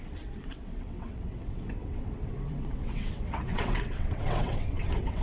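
Inside a Mercedes-Benz Citaro G C2 articulated bus arriving at a stop: a steady low engine and road rumble, with clicks and clunks of the door mechanism. The noise grows louder about halfway through.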